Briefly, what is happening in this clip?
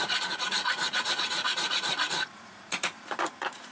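Hand file rasping back and forth over a small metal gib key, in rapid steady strokes with two short pauses, filing it down to fit.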